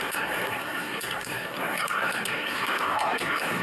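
Poker chips clicking against one another in irregular light clicks over low table chatter.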